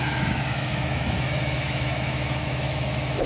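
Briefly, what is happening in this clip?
Combine harvester running while cutting wheat: a steady engine hum with threshing noise, fading as the machine moves away.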